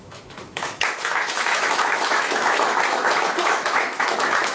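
Audience applauding, the clapping breaking out about a second in.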